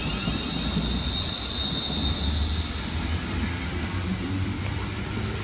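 London Northwestern Railway electric multiple-unit train moving slowly along the platform: a low rumble from the wheels with a steady high electrical whine.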